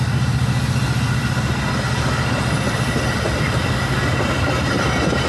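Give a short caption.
A train rolling past on the tracks.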